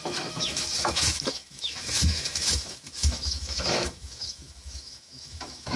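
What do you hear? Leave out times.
Close rustling and scuffling of rabbits moving in straw bedding as a buck tries to mount a doe, mixed with the phone rubbing against fur and hay.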